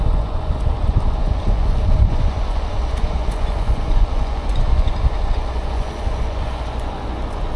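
Heavy rotator tow truck's diesel engine running steadily, a low rumble with no sharp events.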